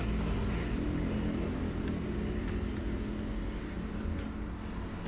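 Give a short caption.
A steady low mechanical hum and rumble with a faint pitched drone, and a few faint clicks.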